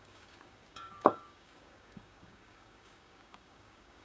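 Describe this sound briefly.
Toiletry bottles and an aerosol deodorant can being moved about on a dresser top.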